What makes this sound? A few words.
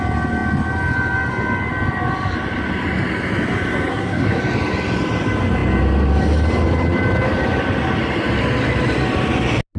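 siren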